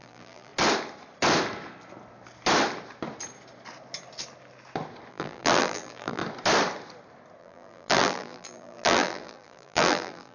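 Gunshots on a shooting range: about eight loud single shots, fired at an unhurried, uneven pace, often a second or so apart with longer pauses between groups, with fainter sharp knocks in between.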